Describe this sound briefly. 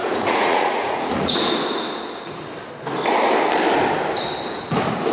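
Squash rally.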